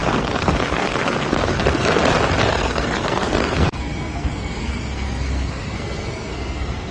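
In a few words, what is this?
rain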